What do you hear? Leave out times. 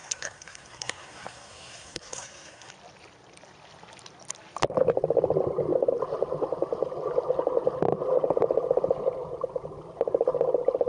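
Muffled underwater noise picked up by a submerged camera.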